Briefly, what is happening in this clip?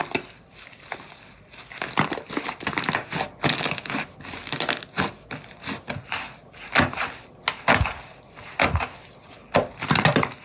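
Thick white slime being stretched, folded and squeezed by hand, giving irregular sticky clicks and crackling pops.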